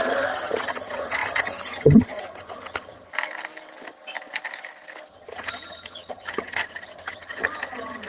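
Fuel pump module and its metal retaining ring being worked into the fuel tank opening by hand: scattered light clicks and metallic clinks, with one loud thump about one and a half seconds in.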